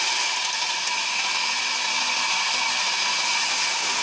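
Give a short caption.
Large vertical band saw running steadily, its blade and motor making a continuous whirring hum, with a few faint knocks from wood being handled.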